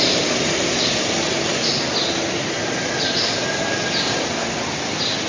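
Steady outdoor background noise with a small bird chirping over it, short high chirps about once a second.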